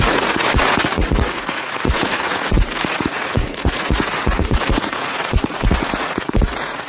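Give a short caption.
Vulcan Cheetah (DA237) firework going off.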